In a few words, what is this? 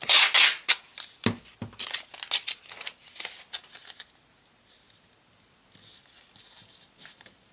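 masking tape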